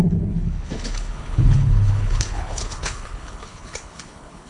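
A low rumble that swells twice and then dies away, with light crinkling clicks from a small plastic bag of shifter hardware being handled.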